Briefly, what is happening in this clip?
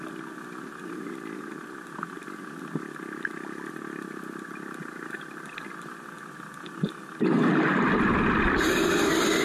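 Open-circuit scuba regulator exhaust.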